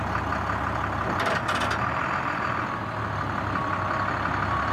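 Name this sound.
diesel truck engine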